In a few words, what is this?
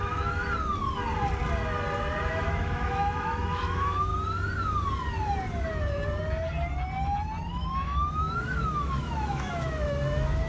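siren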